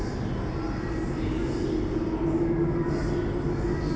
Oberkassel, Düsseldorf, Deutschland - Düsseldorf, Stoschek Collection, video installation
At the ground floor of the exhibition hall inside the left side of the hall. The sound of a three parted video installation. Recorded during the exhibition numer six - flaming creatures.
This recording is part of the exhibition project - sonic states
soundmap nrw - topographic field recordings, social ambiences and art places
Düsseldorf, Germany